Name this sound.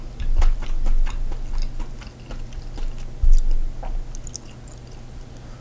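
noodle slurping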